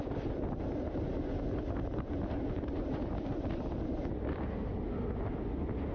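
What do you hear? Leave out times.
Heavy wind buffeting the microphone over the steady low rumble of a moving freight train.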